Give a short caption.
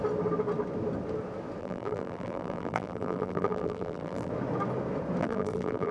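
MUNI PCC streetcar running along the track, with the rumble of wheels on rail.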